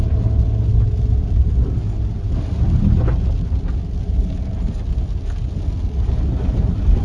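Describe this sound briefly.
VW Tiguan driving over a rough, rutted dirt track, heard from inside the cabin: a steady low rumble of tyres, suspension and engine, with occasional knocks as the car rides over the bumps.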